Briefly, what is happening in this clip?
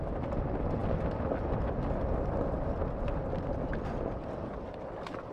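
Running footsteps on a dirt and gravel trail, heard from a moving handheld camera, with a steady low rumble of wind on the microphone.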